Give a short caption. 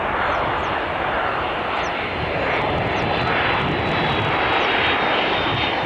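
Airliner passing close by: a steady, loud engine roar with a high whine that sinks slightly in pitch. Wind gusts buffet the microphone.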